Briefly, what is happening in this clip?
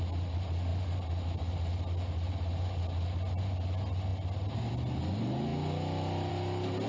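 A drag-racing Camaro's engine, heard from inside the cockpit, running loud and steady at one speed.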